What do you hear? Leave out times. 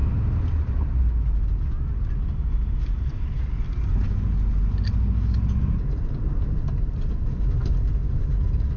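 Volkswagen Kombi driving, its engine and road noise a steady low rumble heard from inside the cab, with a few faint clicks.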